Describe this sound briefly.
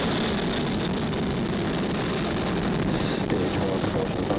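Falcon 9 rocket's first stage, nine Merlin 1D engines, running at full thrust in the climb after liftoff: a continuous rumbling roar.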